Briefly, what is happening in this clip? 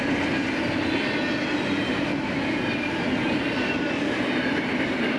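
BNSF freight train rolling past, a loud, steady rumble of wheels on rail with faint high wheel squeals.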